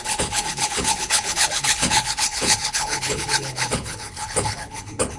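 Hacksaw cutting through a CPVC plastic water pipe: a steady back-and-forth rasp, about three strokes every two seconds, with a thin steady ringing tone under it. The sawing stops shortly before the end.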